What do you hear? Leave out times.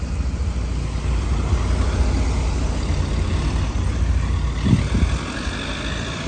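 Street traffic: a Ford Tourneo Connect van drives away ahead while an SUV approaches from the other direction, engines and tyres running with a steady low rumble.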